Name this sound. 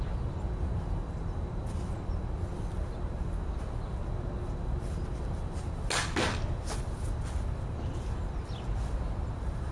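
sword swing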